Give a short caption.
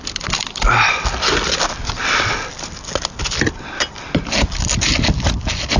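Years of packed dirt and debris being scraped and pulled by gloved hands out of an old roof valley.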